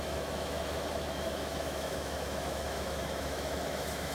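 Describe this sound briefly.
Kubota SVL90 compact track loader's diesel engine running steadily while it drives an AFE SS Extreme brush mulcher head.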